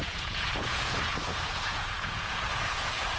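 Wind buffeting the microphone during a downhill ski run, a loud steady rumble, over the even hiss of skis sliding on snow, with a few faint knocks.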